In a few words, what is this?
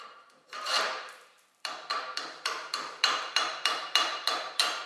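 wire brush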